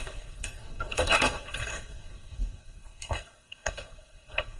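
Cardstock and a paper trimmer being handled and moved aside on a craft mat: a sharp knock about one and a half seconds in, then a few light taps and paper rustles.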